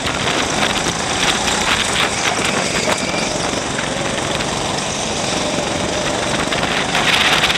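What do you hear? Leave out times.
Onboard sound of a 200cc Honda rental kart's engine at racing speed, its pitch rising and falling as the driver accelerates and lifts through the corners.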